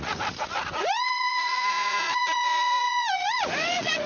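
A woman screaming: one long high scream begins about a second in, held on a single pitch, then wavers down and back up before breaking off near the end. She is a rider being flung by the slingshot ride. Before it come choppy shouts over rushing air.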